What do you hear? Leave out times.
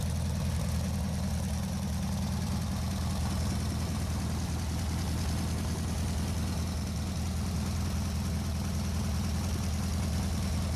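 Air-cooled VW-type flat-four engine idling steadily.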